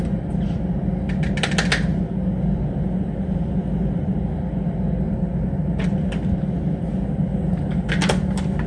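Sharp clicks and taps in short clusters from a handheld makeup palette being handled and tapped, over a steady low room hum.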